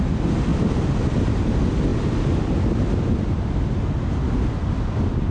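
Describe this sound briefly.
Road and wind noise from a car driving along a city street: a steady low rumble.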